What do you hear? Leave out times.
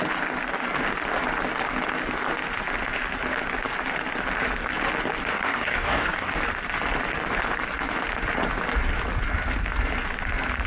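Mountain bike tyres rolling over a gravel and stone trail: a steady, dense crunching and crackling of loose stones with small rattles.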